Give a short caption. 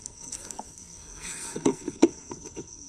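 Steady high-pitched trilling of an insect chorus, crickets, running unbroken. Scattered short clicks and rustles of fishing tackle being handled.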